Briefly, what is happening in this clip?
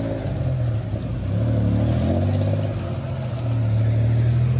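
Off-road 4x4 engine labouring as the vehicle drives through deep mud and water, the revs dipping and shifting a couple of times before holding a steady drone.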